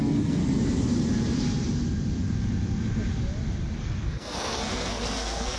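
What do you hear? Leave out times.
Jet airliner engines on takeoff and climb-out: a steady low rumble with a whine that slowly falls in pitch.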